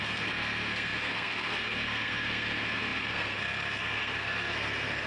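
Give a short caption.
Eicher 333 tractor's three-cylinder diesel engine running steadily while driving a rotavator.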